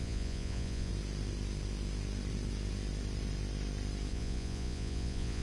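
Steady low electrical hum with an even hiss underneath, unchanging throughout; no distinct sound from the brush.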